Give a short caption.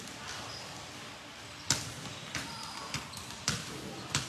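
Basketballs bouncing on a hard court floor, several being dribbled at once.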